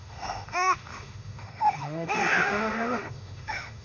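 A baby fussing and crying in several short, high, wavering cries.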